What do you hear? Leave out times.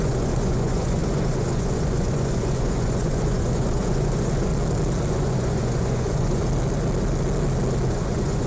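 Yak-52's nine-cylinder Vedeneyev M-14P radial engine and propeller running steadily in flight, heard loud from inside the cockpit.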